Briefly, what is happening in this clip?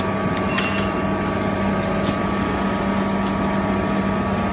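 Steady hum of a vertical hydraulic baler's electric motor and pump running, with a few faint clicks as baling wire is threaded through the compressed cardboard bale.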